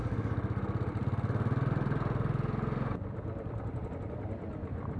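Royal Enfield single-cylinder motorcycle engine running at low speed on a rough gravel track, with a steady rapid pulse. About three seconds in, the sound drops a little and turns duller.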